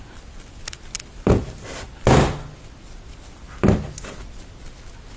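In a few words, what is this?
plastic jar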